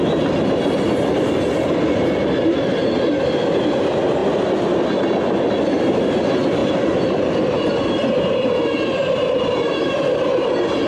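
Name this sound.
freight train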